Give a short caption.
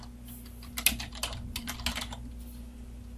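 Typing on a computer keyboard: several bursts of quick keystrokes.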